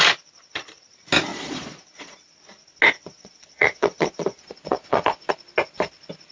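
A wooden pestle mashing boiled potatoes in a glass bowl. It gives a string of sharp knocks with a clink of glass: a few scattered at first, then a quick run of about four a second that stops shortly after the middle. A faint steady high tone sounds throughout.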